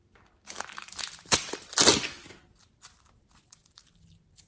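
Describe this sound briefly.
Hands handling small plastic containers.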